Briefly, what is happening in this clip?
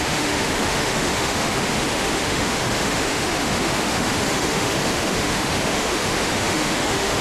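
The Athabasca River's whitewater rushing steadily through a rock gorge: a loud, even wash of water noise that never lets up, with a few small clicks.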